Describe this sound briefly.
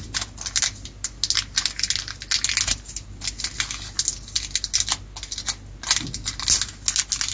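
Small clear plastic parts bag crinkling and crackling as fingers work it open to get a screw out: a long run of faint irregular crackles.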